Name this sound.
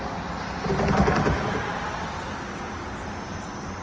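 bird wings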